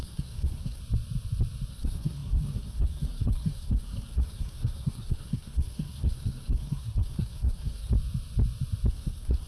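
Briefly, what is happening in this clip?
Amplified human heartbeat, raised after exercise.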